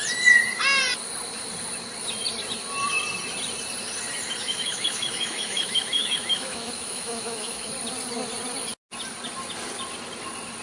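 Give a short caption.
Rainforest insects droning steadily at a high pitch, with bird calls.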